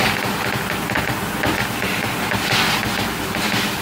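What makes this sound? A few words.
laptop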